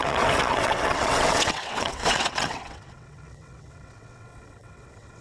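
Axial Wraith RC truck with a Novak brushless motor driving hard over rough dirt: loud rumble and scraping from tyres and chassis, with several knocks as it bounces. It stops about three seconds in, leaving a faint steady hum with a thin whine.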